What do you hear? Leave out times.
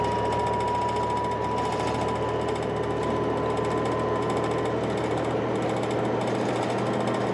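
Inside a 2011 New Flyer D60LFR articulated bus at highway speed: the Cummins ISL diesel drones under loud road noise and rattling. A thin whine rises slowly in pitch as the bus gains speed.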